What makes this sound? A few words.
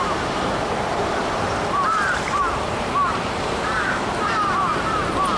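bird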